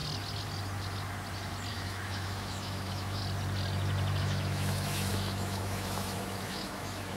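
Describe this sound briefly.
Outdoor ambience: insects chirping over a steady low hum, with faint scattered ticks.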